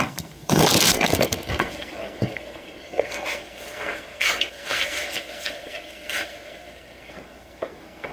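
Handling noise as the phone is moved and set down: a knock, then a loud cluster of rubbing and clattering knocks about half a second in, followed by scattered light clicks and taps.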